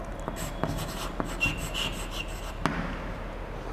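Chalk writing on a blackboard: scratching strokes broken by sharp taps of the chalk against the board, with a brief high squeak about halfway through.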